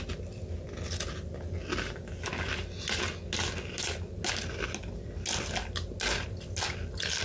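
A person chewing a mouthful of crunchy Froot Loops Birthday Cake cereal: a steady run of sharp crunches, about two to three a second.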